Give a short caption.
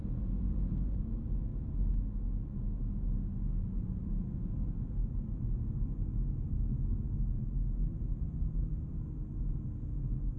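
BMW M240i's turbocharged straight-six heard from inside the cabin, cruising over a steady low road and tyre rumble.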